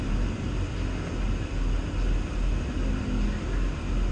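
Semi truck's Detroit Diesel engine running at low speed, heard from inside the cab as a steady low rumble.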